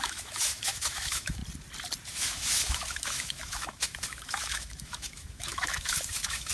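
Muddy water in a shallow pool splashing and sloshing as it is scooped and stirred by hand, with many irregular small splashes.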